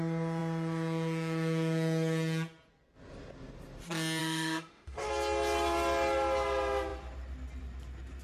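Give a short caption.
Diesel locomotive air horns blowing a series of blasts: a long one, a short one, another long one.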